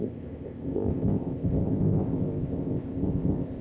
Hong Kong, Tai Mo Shan, 大帽山頂直升機坪 - Tai Mo Shan
Tai Mo Shan is the highest point in Hong Kong with 957m height, having a sharp peak and steep cliffs around. The mountain has resistant to weathering and erosion as it is formed of volcanic rocks. You can hear nothing but wind on the cloudy windy day.
大帽山957米，是香港最高的山，山形尖錐，四面陡峭，屬火成巖地質，具有一定抗風化侵蝕能力。大霧大風之日，除了風聲甚麼也聽不到。
#Heavy wind, #Wind
香港 Hong Kong, China 中国, October 2018